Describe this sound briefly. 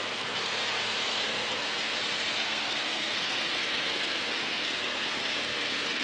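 YGX218 wood chipper running loud, its electric motor and belt drive turning the cutter.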